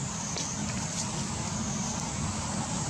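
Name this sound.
ambient noise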